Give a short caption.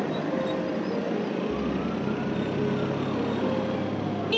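Steady engine and road noise from a moving motorcycle, with a siren slowly wailing up and down.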